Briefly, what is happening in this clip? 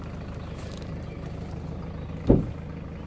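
Steady hum of an idling motor vehicle engine.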